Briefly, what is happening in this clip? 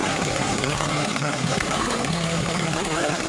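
Quadcopter motors and propellers in flight, a steady drone with a low hum under a constant hiss and no change in loudness.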